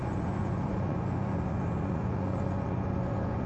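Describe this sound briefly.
Cabin sound of a 2011 New Flyer D60LFR articulated bus (Cummins ISL 9.8 diesel, Allison B500R transmission) cruising at freeway speed: a steady diesel drone with several held tones over tyre and road noise.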